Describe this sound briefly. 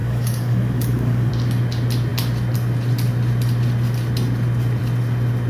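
Light, scattered metallic clicks and taps as stainless steel hard lines and their small fittings are handled and threaded on by hand, over a steady low hum.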